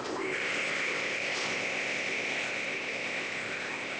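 Car assembly-line machinery noise: a steady high hiss sets in under half a second in and holds, over a faint steady hum, with faint whines rising and falling and a couple of light clicks.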